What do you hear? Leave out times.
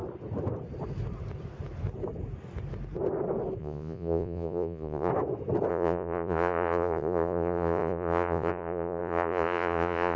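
Wind buffeting the camera microphone.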